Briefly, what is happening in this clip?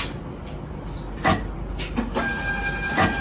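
Zebra ZT400-series industrial label printer running its RFID calibration.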